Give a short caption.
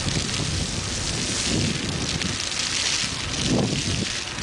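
Splash-pad fountain jets spraying and water splattering onto the wet paving: a steady rushing, spray-like noise.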